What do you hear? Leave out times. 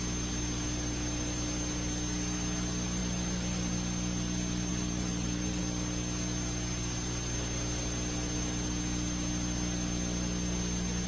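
Steady electrical mains hum with an even hiss and a thin high whine: the empty soundtrack of a transferred 1927 silent film.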